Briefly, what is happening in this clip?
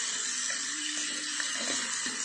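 Ground chili spice paste sizzling in hot oil in an aluminium wok as it is stirred with a metal spatula; the sizzle slowly dies down.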